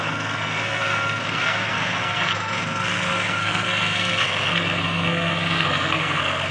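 Tractor engine running steadily under load, driving a forage chopper that is cutting green maize stalks and blowing the chopped silage out through its spout: a dense, continuous machine whir with a thin steady whine above it.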